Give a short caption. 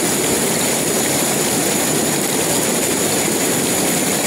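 Shallow rocky stream flowing.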